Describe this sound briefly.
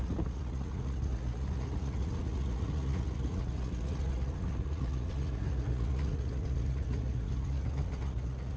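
Piper Pawnee tow plane's piston engine running at low power while taxiing on grass, heard from inside the cockpit. Its steady low drone shifts pitch slightly a few times.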